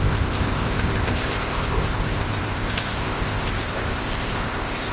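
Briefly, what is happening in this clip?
Outdoor city street ambience: a steady, even rushing hiss with a low engine hum underneath and faint scattered ticks.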